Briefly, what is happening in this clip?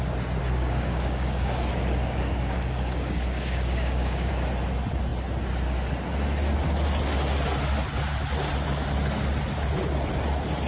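Boat engine running steadily.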